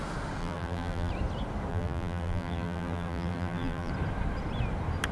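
Low steady rumble, with small birds chirping in short hooked notes throughout. A single sharp click comes about five seconds in.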